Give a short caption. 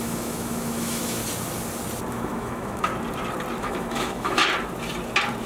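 Disposable aluminium foil pans set down on metal grill grates.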